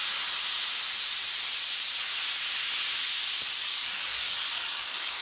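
Cylinder drain cocks of the C58 239 steam locomotive blowing off steam: a loud, steady hiss that starts sharply about a third of half a second in and cuts off just before the end.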